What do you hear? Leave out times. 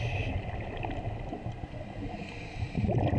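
Scuba diver breathing through a regulator underwater: a hissing inhalation.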